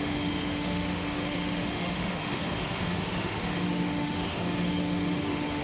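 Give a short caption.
Ship's engine-room machinery running: diesel engines, centrifugal oil purifiers and pumps together make a loud, steady noise, with a low hum and a thin high whine over it.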